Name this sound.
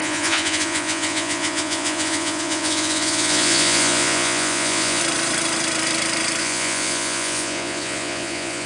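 air compressor engine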